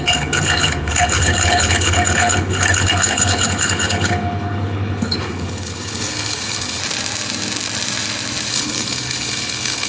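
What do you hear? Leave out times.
Electric arc welding, the arc crackling and hissing steadily as weld metal is built up on a broken truck suspension trunnion shaft.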